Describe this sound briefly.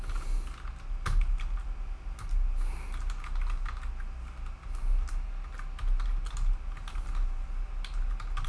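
Computer keyboard typing: irregular runs of short key clicks as code is typed, over a steady low electrical hum.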